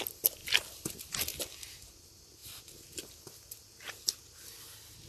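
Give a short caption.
Siberian husky puppy crunching and chewing at something on the gravel.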